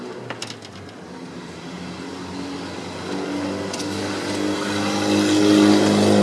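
A motor vehicle's engine running, growing steadily louder over the second half as it draws near. A few light clicks come about half a second in.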